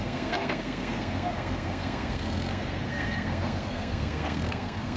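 Small site dumper's engine running steadily at a low, even pitch as the dumper is driven slowly along.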